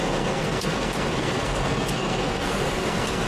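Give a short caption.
Boeing 747 flight-deck noise on the runway during the takeoff: a loud, steady rumble of the engines and airflow.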